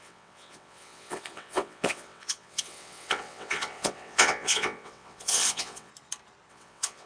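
Metal hand tools clinking and a socket clacking onto and turning the hub nut of a car's rear axle stub by hand: a run of irregular sharp clicks and clacks starting about a second in, with a few longer rattles in the middle.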